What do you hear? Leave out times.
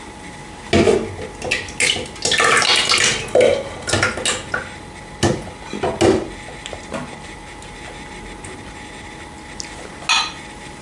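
A spoon scraping and knocking against a ceramic bowl as thick curd is scooped out into a plastic blender jar.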